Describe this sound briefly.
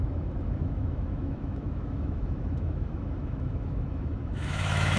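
Steady low road rumble inside a van's cab while driving.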